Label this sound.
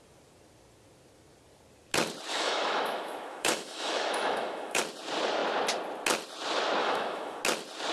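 pistol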